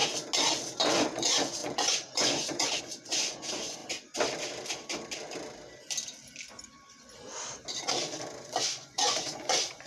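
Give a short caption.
Flat steel spatula scraping and clinking against a small steel kadhai in quick, repeated strokes as fenugreek seeds are stirred while roasting in a little oil.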